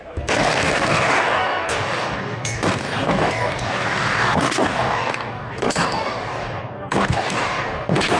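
A suppressed AR-style rifle firing repeatedly: a quick string of shots about half a second in, then single and paired shots roughly a second apart, each with a ringing trail.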